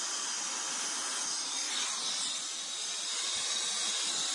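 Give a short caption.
Brazing torch flame hissing steadily as it heats the brazed copper refrigerant line on a compressor stub to unsweat the joint.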